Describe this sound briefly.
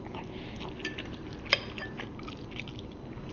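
Metal utensil stirring and scooping macaroni and cheese in a bowl, clinking against the bowl.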